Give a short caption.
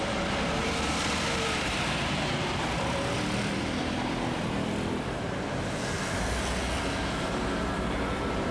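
City street traffic running steadily.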